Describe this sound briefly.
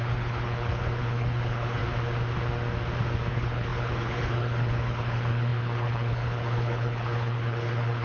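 Multirotor drone propellers humming steadily, a strong low hum with fainter steady tones above it, mixed with gusting wind that rushes and buffets underneath.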